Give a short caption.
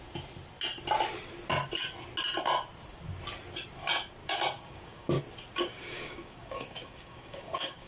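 A small metal paint tin being pried open with a screwdriver: irregular clicks and clinks of metal on metal.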